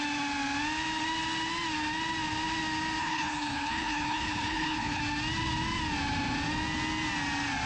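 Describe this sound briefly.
GEPRC CineLog35 cinewhoop FPV drone's motors and ducted propellers whining steadily, heard from the onboard camera.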